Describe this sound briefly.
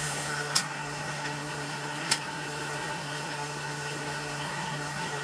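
A turning tool cutting a spinning zelkova bowl blank on a wood lathe: a continuous scraping hiss as the tool shears the wood, over the steady hum of the lathe.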